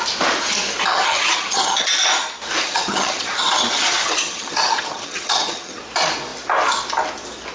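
Metal spoon clinking and scraping against a ceramic bowl while someone eats rice, in short irregular strokes about once every half second to a second.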